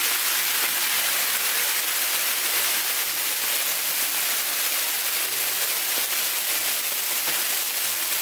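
Water poured onto a hot steel Blackstone flat-top griddle sizzling and hissing steadily as it boils off into steam among the food.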